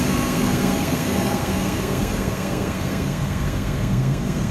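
Comeng electric multiple-unit suburban train pulling away along the platform: wheels rumbling on the rails under the steady hum of its traction motors, fading slowly as it moves off.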